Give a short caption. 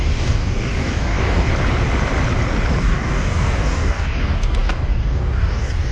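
Wind rushing over an action camera's microphone as a mountain bike descends at speed, with a steady low rumble, over the sound of its tyres running on a dry, loose dirt trail. Short clicks and knocks from the bike come through the wind.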